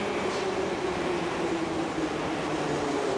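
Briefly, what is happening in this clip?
Moscow Metro train pulling into the platform and braking.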